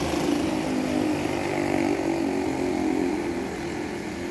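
Steady drone of nearby motor traffic, engines of passing vehicles with motorcycles among them, running on with no break.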